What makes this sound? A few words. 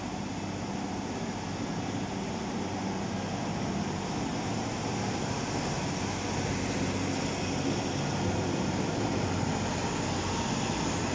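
diesel train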